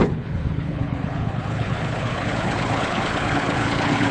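Carburetted car engine idling steadily just after being restarted, once it had been left to cool from an overheating radiator. A sharp thump sounds just after the start.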